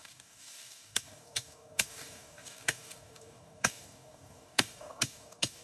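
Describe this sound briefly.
Machete chopping a thin green sapling.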